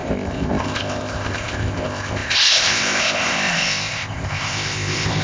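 Modified 4x4 buggy's engine revving hard under load while climbing out of a sandy ditch, with a slipping fan belt squealing, a horrid sound. The revs rise and fall about halfway through, then are held high and loud near the end.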